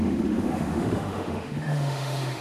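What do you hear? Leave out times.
A big cat roaring.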